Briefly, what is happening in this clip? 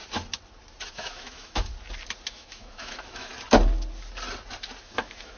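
A shovel digging in the dugout's earthen floor: irregular scrapes and knocks of the blade in soil.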